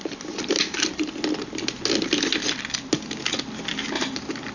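Small plastic clicks and rustles from a Transformers Combiner Wars Rook figure as its arms and backpack are folded by hand. Sharper clicks come about half a second in, past the middle, and near the end.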